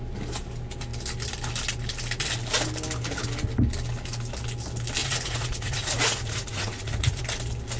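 Hands handling trading cards and foil card packs: a patter of small clicks and crinkles, with one sharper knock about four seconds in. A steady low hum lies underneath.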